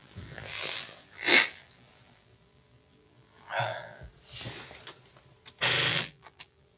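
Clicks and a few short bursts of noise, with no engine running and no steady cranking, as the ignition key is turned. The loudest is a half-second burst about five and a half seconds in. This is a failed cold start at −18 °C of a Subaru Impreza 2-litre engine fed only by a lithium 18650 jump starter, which did not have enough current to start it.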